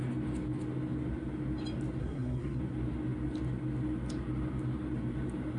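A steady low mechanical hum with a few faint small clicks scattered through it.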